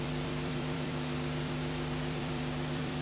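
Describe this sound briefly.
Steady electrical mains hum with several steady overtones over an even hiss, the background noise of a blank stretch of an old analogue video transfer.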